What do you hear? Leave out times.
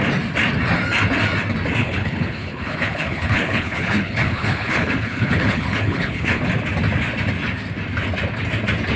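Freight train of flat wagons rolling past, a steady rumble of steel wheels on the rails with a rapid run of clicks as the wheels pass over rail joints.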